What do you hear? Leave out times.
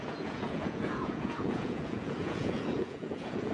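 Indian Railways passenger train heard from aboard a moving coach: a steady running rumble with steel wheels clattering over rail joints and points, and a few sharper knocks in the later part.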